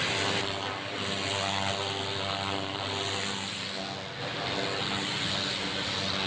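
Pressure washer running: a steady motor drone under the loud hiss of the water jet blasting concrete steps.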